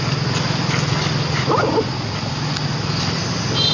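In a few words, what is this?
ambience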